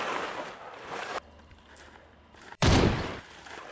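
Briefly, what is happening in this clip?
Pistol gunfire.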